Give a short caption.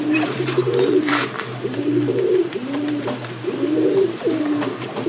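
Domestic pigeons cooing.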